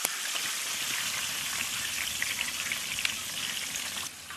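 Hot oil sizzling and crackling steadily around large spice-coated pieces of whole mutton deep-frying in a wide pot. Two sharp clicks near the start, and the sizzle turns quieter near the end.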